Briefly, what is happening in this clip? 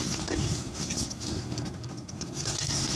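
Stanley aviation snips cutting thorns off lemon tree branches, with sharp snips now and then.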